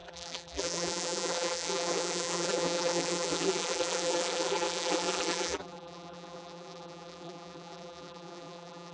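Gravity-feed compressed-air paint spray gun spraying in a steady loud hiss, starting about half a second in and cutting off abruptly about five and a half seconds in. A much fainter steady hum follows.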